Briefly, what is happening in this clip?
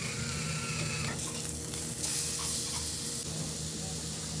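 Pork loin steak sizzling in oil in a non-stick frying pan.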